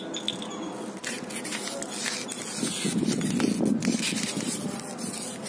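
Plastic water bottles crinkling and crackling as they are twisted tight, squeezing the air inside before the cap is popped off. The crackling grows louder about half a second in.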